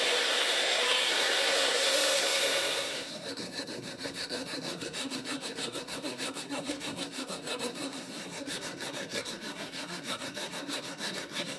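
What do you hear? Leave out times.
An Einhell bench grinder runs with a low motor hum while the edge of a steel axe blade is ground against its wheel.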